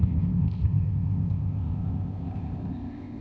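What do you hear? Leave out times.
A supercar's engine running at a low, steady pitch.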